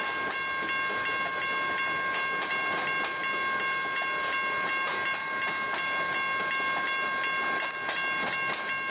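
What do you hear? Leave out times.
Freight train of covered hopper cars rolling past close by, its wheels clicking over the rail joints. A steady, high-pitched squeal of several tones sounds over the rumble without changing pitch.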